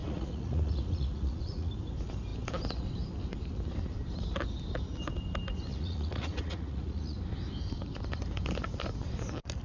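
Outdoor background with a steady low rumble, and a short cluster of sharp clicks and rustles about halfway through, with a brief faint high note among them.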